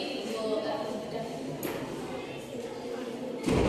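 Voices talking in the background, then one sudden loud thump near the end.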